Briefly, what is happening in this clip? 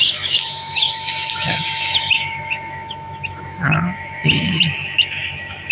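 Several young chicks peeping.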